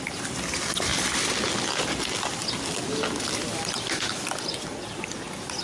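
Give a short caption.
Outdoor ambience with a steady background hiss and scattered, irregular sharp clicks and crackles.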